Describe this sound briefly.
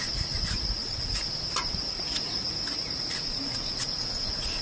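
Steady high-pitched insect chorus, cricket-like, with a few sharp clicks and knocks scattered through.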